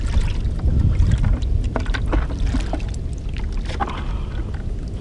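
Steady low rumble of rushing, churning water, with small splashes and water sloshing as a plastic bucket is dipped into a shallow pool and filled.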